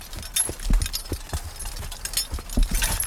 horse steps and chain
Close up of loud horse steps on a forest soil, the a few steps on a road. Rattling of metalic chains.
Frane, jan 2023.
recorded with Shoeps CMC6 MK41
recorded on Sounddevice mixpre6